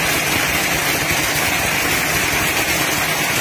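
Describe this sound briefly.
Heavy fall of medium-sized hailstones, a dense, steady rush of countless small impacts with no break or change.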